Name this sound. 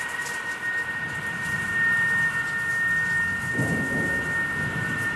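bowed fence wire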